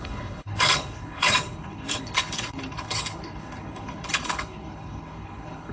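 A railway lever frame being worked by hand: two sharp metal clanks about half a second in, then lighter clicks and rattles from the levers and their catches.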